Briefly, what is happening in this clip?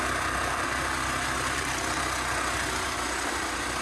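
Honda XR250R dirt bike's single-cylinder four-stroke engine running while riding.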